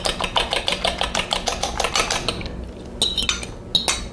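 Metal utensil clinking quickly against mixing bowls, about six clinks a second, while beaten eggs are poured into a bowl of flour; the clinking stops about two and a half seconds in, and after a short pause come four separate sharper clinks, the last near the end the loudest.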